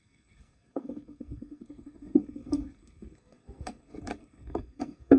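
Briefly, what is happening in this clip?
Socket ratchet wrench clicking in short bursts on a chainsaw's bar nuts, mixed with clinks and scrapes of the metal socket and saw parts being handled.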